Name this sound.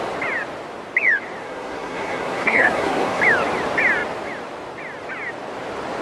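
surf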